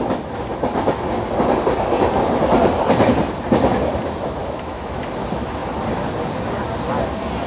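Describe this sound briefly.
WAP-4 electric locomotive's horn sounding from ahead of the train.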